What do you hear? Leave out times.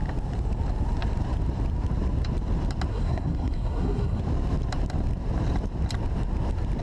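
Airflow buffeting a hang glider's wing-mounted camera microphone in flight.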